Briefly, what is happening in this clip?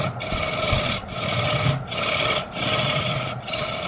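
A file or rasp worked by hand across wood in repeated strokes.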